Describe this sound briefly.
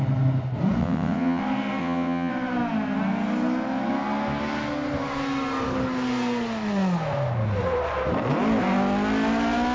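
Rally car engines at full throttle on a tarmac street stage, revving hard up through the gears with a sharp drop at each shift. The pitch dives low several times as cars brake, change down and pass.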